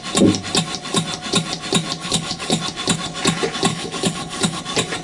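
Stuart 5A single-cylinder model steam engine running slowly on compressed air, puffing at an even beat of about four to five puffs a second as air enters and leaves the cylinder. Its valve timing has just been retarded and it has been freshly oiled with thick 1000-grade steam oil.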